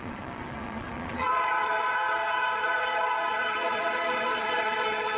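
Air horn of a Norfolk Southern GE AC44C6M locomotive, a P3 horn, sounding one long steady chord of several notes. It starts suddenly about one and a half seconds in, over the low rumble of the approaching train.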